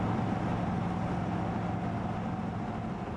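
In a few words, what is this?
truck engine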